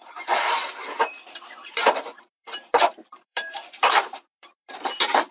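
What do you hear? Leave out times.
Plywood panels being handled on a table saw and workbench: irregular knocks, clunks and scrapes of wood set down and slid about.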